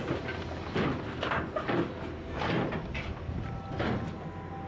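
Hitachi hydraulic excavator running, with about half a dozen sharp metal clanks at uneven intervals as its arm and bucket are worked against the lorry's steel loading deck; the clanks stop about four seconds in, leaving the steady engine hum.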